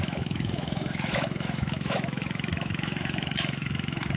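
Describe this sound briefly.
A small engine running steadily as a low rumble.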